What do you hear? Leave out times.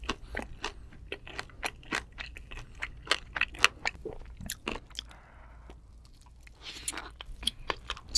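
Close-miked eating sounds.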